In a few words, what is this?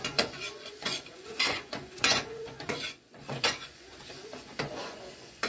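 kitchen utensils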